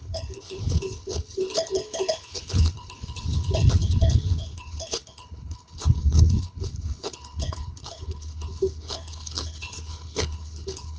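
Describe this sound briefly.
Sheep grazing with their bells clinking irregularly, mixed with the crisp tearing and chewing of grass.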